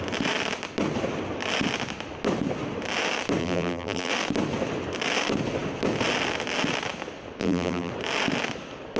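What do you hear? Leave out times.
"Svadebny" SU 002-84 multi-shot fireworks cake (84 shots, 30 mm and 63 mm calibre) firing a continuous barrage.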